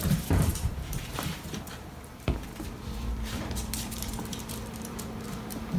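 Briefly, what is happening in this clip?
Light pattering and clicking of a grey fox's paws and claws on a hardwood floor as it plays with a ball.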